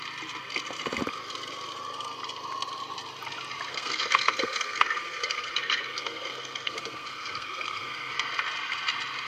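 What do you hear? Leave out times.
Underwater sound near a working suction gold dredge: a steady hum and rush of water with irregular clicks and knocks of gravel and stones.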